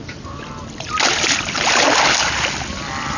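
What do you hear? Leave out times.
Domestic fowl calling over and over in short honks and clucks, like geese and chickens.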